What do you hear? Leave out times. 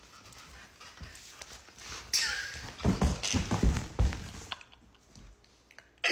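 A Doberman tugging a T-shirt off a seated person's head with its mouth: soft, uneven fabric rustling and the dog's breathing.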